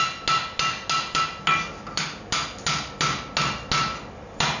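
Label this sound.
hammer on anvil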